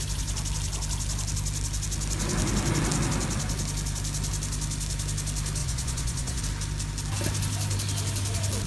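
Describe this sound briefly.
Garden sprinkler spraying water: a fast, even pulsing hiss, with a low steady hum beneath it.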